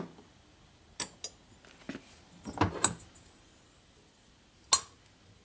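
A string of sharp metallic clinks and knocks, the loudest about two and a half and four and a half seconds in: a steel valve being fitted into an aluminium Harley Evo cylinder head while the head is picked up, tipped and handled on a steel workbench.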